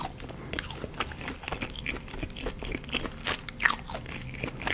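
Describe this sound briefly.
Close-miked chewing and biting of chicken wings: a steady, irregular run of crisp crunches and sharp wet clicks.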